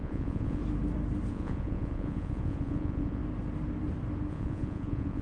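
Passenger train pulling slowly away from a station, heard from inside the carriage: a steady low rumble with a constant hum.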